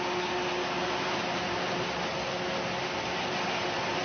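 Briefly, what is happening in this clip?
Industrial straw shredder and its feed conveyor running under load, chopping crop straw.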